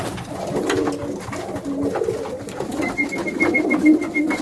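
Homing pigeons cooing in the loft, low rolling coos overlapping one another. About three seconds in, a faint, fast, high-pitched ticking starts, about seven ticks a second.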